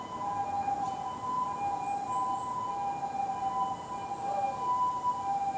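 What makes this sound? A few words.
ambulance siren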